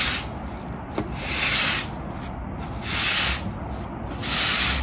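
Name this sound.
broom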